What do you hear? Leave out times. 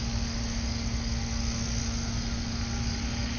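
Small engine of a powered hang glider running steadily at a distance while it warms up: an even drone with a faint hiss above it.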